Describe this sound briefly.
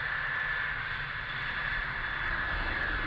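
Electric ducted fan of an FMS F-16 model jet (70mm, 12-blade fan) running at high power during its takeoff run on grass and lift-off.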